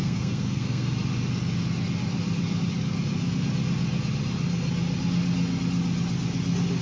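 First-generation Subaru Impreza's flat-four boxer engine running steadily at low revs as the car pulls slowly out of a parking space.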